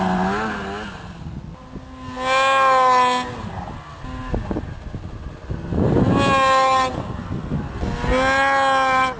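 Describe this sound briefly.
Snowmobile engines revving hard as the sleds plough through deep powder, the engine note rising and falling with the throttle. Several sleds swell loud in turn as they pass close.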